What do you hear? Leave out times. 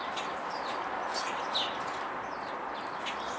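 House sparrows chirping.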